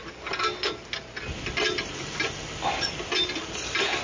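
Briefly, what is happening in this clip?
Irregular clicks and light crackling from a whole chicken spit-roasting over glowing charcoal.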